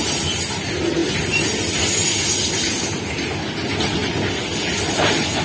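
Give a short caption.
Loaded steel-coil freight wagons rolling past: a steady noise of steel wheels on rail with a few knocks.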